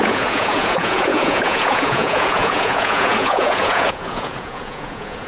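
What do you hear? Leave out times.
Shallow stream water rushing over rocks.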